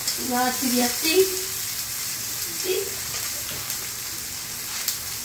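Kimchi, pork and shrimp sizzling steadily on a hot wood-fired iron griddle plate, with a few light clicks of metal tongs and a spatula. A short voice sound comes about half a second in.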